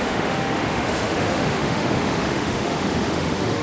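Heavy surf breaking on a shingle beach: a steady, dense rush of waves that holds at one level throughout.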